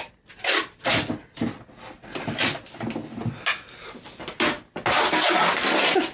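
Silver duct tape being pulled off the roll in several short rips, then one longer continuous pull about four and a half seconds in, as it is wrapped around a water-ski boot and ski.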